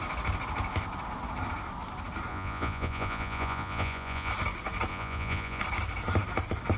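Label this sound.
pencil on paper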